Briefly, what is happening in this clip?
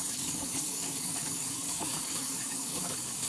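Kitchen faucet running steadily into a stainless steel sink, the stream splashing over a live blue crab held under it, with a few light clicks.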